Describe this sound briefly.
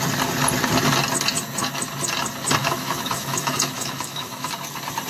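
Electric meat grinder running steadily, its motor humming while the auger crushes crumbly coloured material, with many scattered crunching clicks.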